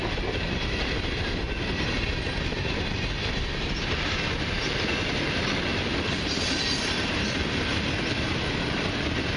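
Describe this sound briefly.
Freight cars of a mixed freight train rolling past: a steady rumble of steel wheels on rail with clickety-clack over the rail joints.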